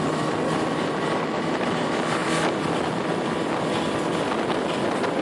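Mercury outboard motor running steadily at speed, pushing an inflatable boat along, with wind rushing over the microphone.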